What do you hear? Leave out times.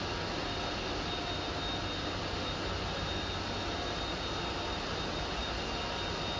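Loud, steady din of a container ship's engine room under way, dominated by running auxiliary diesel generator sets and pumps.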